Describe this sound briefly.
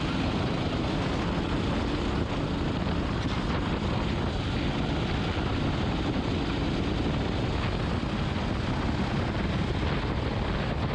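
Go-kart engine running hard at racing speed, heard onboard under a heavy rush of wind on the microphone.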